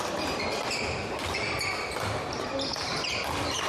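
Badminton rally in a large gymnasium: rackets striking the shuttlecock in sharp smacks, several a second or so apart, mixed with sneakers squeaking on the wooden court floor.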